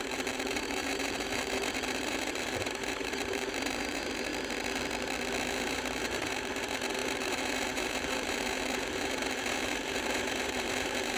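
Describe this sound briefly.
Motorcycle riding at highway speed, heard from a camera on the bike: the engine runs steadily under a constant rush of wind, growing slightly louder as the bike speeds up, with a few short knocks.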